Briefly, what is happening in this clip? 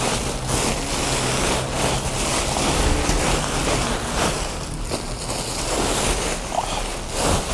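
Plastic sacks rustling and crinkling as they are handled: a woven plastic sack and black plastic bags pulled about and rummaged through, a steady run of crackles.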